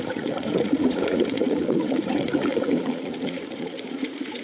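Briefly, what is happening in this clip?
Water noise picked up by an underwater camera.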